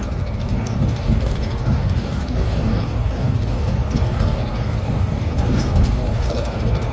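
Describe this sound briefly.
Scania coach running, a steady low rumble of engine and road noise.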